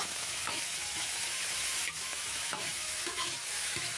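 Green and red chili peppers and sauce sizzling in a hot wok, stirred with a metal spoon. The spoon scrapes and knocks against the wok about half a dozen times.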